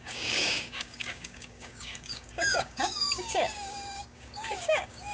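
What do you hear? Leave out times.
Klee Kai–Eskimo mix puppy whimpering.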